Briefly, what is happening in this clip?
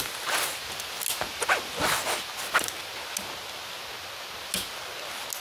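Tent gear being handled: a run of irregular sharp clicks and snaps, about ten in all.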